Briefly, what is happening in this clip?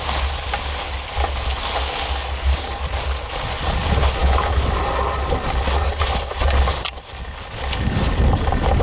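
Fat bike tyres rolling over dry fallen leaves and twigs on a forest trail: a continuous crackling rush with scattered sharp clicks.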